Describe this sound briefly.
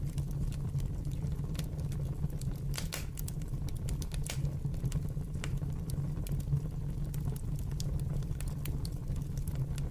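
Open fire burning, with irregular crackles and pops throughout and a few sharper snaps, over a steady low rumble.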